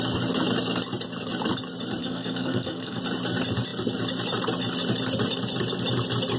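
Wire balloon whisk beating milk and filling powder in a glass bowl: a rapid, steady clicking of wire against glass.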